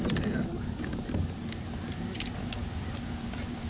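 Knocks and clicks of fishing gear being handled on a kayak, with the sharpest knock about one and a half seconds in, over a steady low hum.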